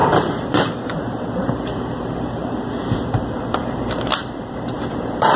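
Plastic water bottle tossed at a grill's side shelf, knocking against the grill and the concrete: a few sharp knocks, one right at the start, another about half a second in, and two more near the end.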